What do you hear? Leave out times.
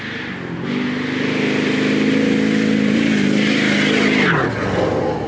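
Emissions-deleted 2007 LBZ Duramax 6.6 L V8 turbo-diesel, running through a 5-inch straight pipe, revving hard and repeatedly as the pickup drifts, the exhaust note rising and falling.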